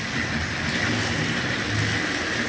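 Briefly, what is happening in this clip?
Battery-powered TrackMaster toy trains running on plastic track: a steady whirr of small electric motors and wheels rattling on the track, swelling louder several times as engines pass close by.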